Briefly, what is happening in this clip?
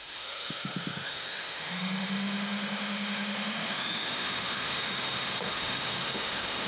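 Cordless drill running, its bit boring a hole through the side of a thin plastic basket.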